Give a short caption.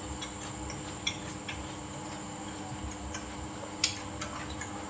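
A man chewing food close to the microphone: scattered soft wet mouth clicks and smacks.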